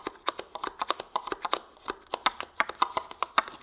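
Cardstock crinkling and clicking as a paper liner is poked and pressed down inside a deep cardstock box: a rapid, irregular run of small taps and scrapes.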